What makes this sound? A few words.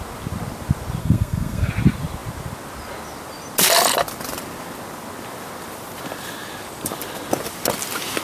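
air rifle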